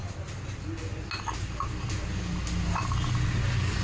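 A few light clinks and knocks of ceramic pickle jars and a spoon being handled: three short sharp ones about one, one and a half and two and a half seconds in, over a low steady rumble.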